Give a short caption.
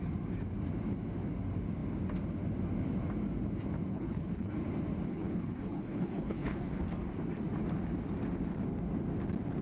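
Cabin noise of a Ryanair Boeing 737-800 during landing: a steady low rumble of engines, airflow and runway.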